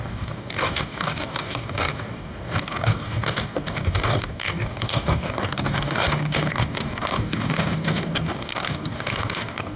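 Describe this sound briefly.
Plastic strapping band strips being handled and woven, rubbing and clicking against each other as they are folded and pressed flat: faint, irregular crinkles and small clicks.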